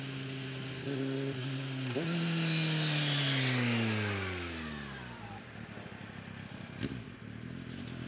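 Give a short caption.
Kawasaki Z750 inline-four with an aftermarket MIVV exhaust pulling away hard, its pitch climbing and dropping several times as it revs up through the gears.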